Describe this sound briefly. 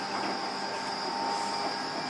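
Running noise heard inside a JR East E531 series motor car (MoHa E530): steady rumble of the wheels on the rails.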